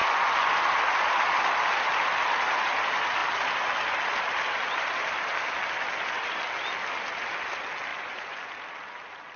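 Applause, an even wash of clapping that fades away gradually over about ten seconds.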